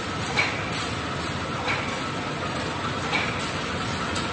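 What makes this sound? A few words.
train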